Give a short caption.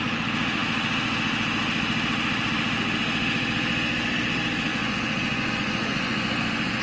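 A truck engine idling steadily, a low, even rumble that does not change.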